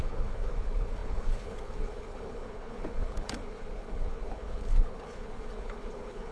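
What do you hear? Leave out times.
Honeybee colony buzzing around an opened hive, a steady hum of many bees, with the colony getting feistier and louder as it is disturbed by the inspection. A few sharp knocks stand out over the hum.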